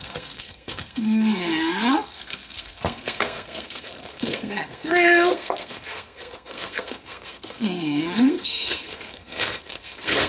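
Aluminium foil and a paper plate crinkling and rustling in short scratchy bursts as a foil-wrapped cardboard tube is worked through a hole in the plate. A woman hums or sings short wordless notes four times among the crinkling.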